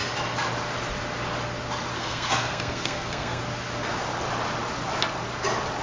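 Metal tongs clicking a few times against a steel griddle as raw pork belly slices are laid down, over a steady low hum and background noise.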